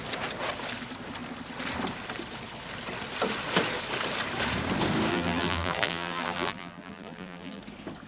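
Wind buffeting the microphone in gusts over water rushing and splashing, with scattered sharp ticks; the noise drops off abruptly near the end.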